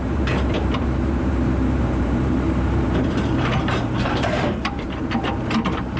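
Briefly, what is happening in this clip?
Komatsu PC88 mini excavator's diesel engine running steadily.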